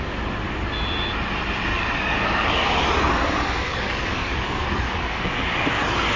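Road traffic passing at speed on an expressway, heard from the roadside: a steady rush of tyre and wind noise that swells as vehicles sweep past, loudest about two and a half seconds in and again near the end. The sound cuts off abruptly just before the end.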